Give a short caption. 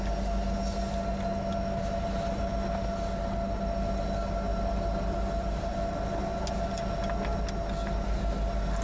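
Kansas City Southern freight train passing close by at a grade crossing.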